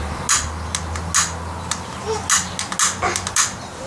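Sharp, irregular clicks, about a dozen, from a long-nosed utility lighter being clicked at a small pile of shotshell powder to light it, over a faint low hum.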